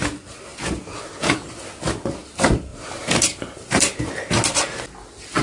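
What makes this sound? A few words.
dough kneading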